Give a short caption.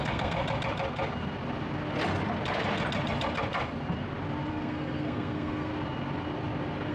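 Hydraulic breaker on a Caterpillar 320B excavator hammering limestone in rapid repeated blows, with short pauses, over the excavator's diesel engine.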